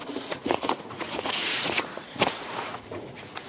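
A stack of paper sheets being leafed through and shuffled: rustling with scattered small clicks and knocks, and a louder rustle about one and a half seconds in.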